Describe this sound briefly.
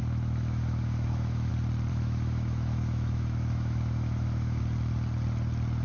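Kawasaki W800 Street's air-cooled 773 cc parallel-twin engine and stock exhaust, cruising at a steady engine speed, its note holding one even pitch.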